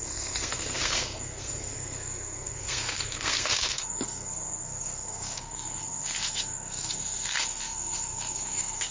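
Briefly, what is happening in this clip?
Insects trilling steadily on one high pitch, with dry corn stalks and leaves rustling and crackling in short, irregular bursts as someone pushes through and handles them.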